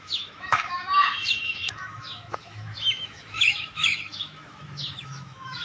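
Small birds chirping, with many short, high calls and quick downward-sweeping notes repeating throughout, and a louder trilled call about a second in.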